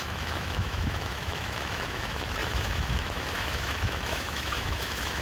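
Steady rain pattering on a flooded road and standing floodwater, with a low rumble underneath.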